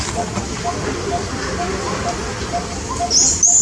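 Baby long-tailed macaque giving two short, high-pitched squeals near the end, the cry of a hungry infant denied food by its mother. Beneath it a faint, regular ticking about twice a second.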